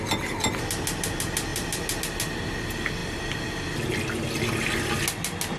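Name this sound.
gas stove igniter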